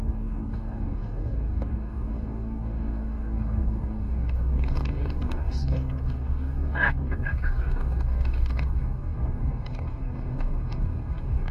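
Steady low rumble of a vehicle's engine and tyres heard from inside the cab as it drives along a sandy dirt track, with small clicks in the second half.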